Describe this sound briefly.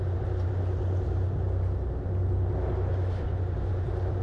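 Charter fishing boat's engine running, a steady low drone under an even hiss of wind and water.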